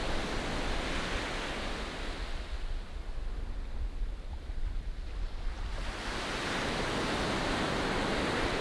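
Sea waves breaking and washing on a shingle beach, the surf swelling, easing and swelling again, with wind rumbling on the microphone underneath.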